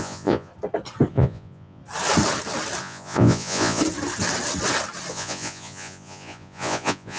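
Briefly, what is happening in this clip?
A cardboard box being handled and a thin plastic bag crinkling and rustling in irregular bursts as a football helmet wrapped in it is lifted out.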